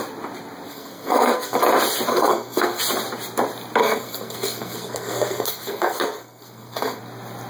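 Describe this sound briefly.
Irregular clattering and knocking of hard plastic toys being handled.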